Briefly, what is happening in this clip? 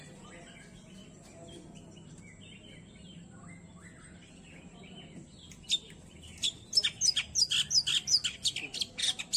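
Long-tailed shrike (cendet) singing.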